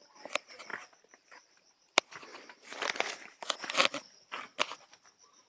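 Footsteps and rustling through dry grass and brush, the loudest stretch about halfway through, with one sharp click a little before it. A steady, high pulsing insect buzz runs underneath.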